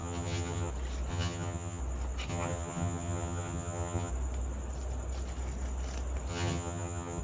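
Soft handling sounds of small plastic toy kitchen pieces and a paper leaflet: a few faint clicks as pieces are set down, and paper rustling. These sit over a steady low hum and a constant high-pitched whine.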